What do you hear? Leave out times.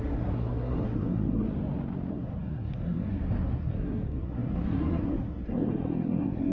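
Dirt bike engine running as it rides a rough dirt track, its pitch rising and falling with the throttle.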